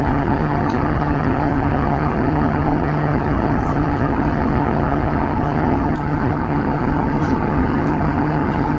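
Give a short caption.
Steady cabin noise of an Airbus A321 airliner in cruise flight: an even rush of jet engines and airflow with a low drone, unchanging throughout.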